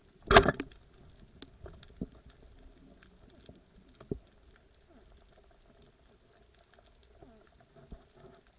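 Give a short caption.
Underwater sound through an action-camera housing: a faint steady hum with scattered clicks and crackles over the reef.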